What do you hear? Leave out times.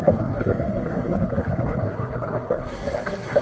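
Scuba diver breathing through a regulator underwater.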